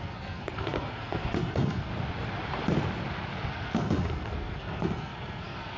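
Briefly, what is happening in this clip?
Fireworks display.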